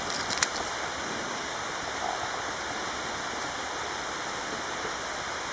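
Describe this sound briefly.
Steady hiss of outdoor background noise.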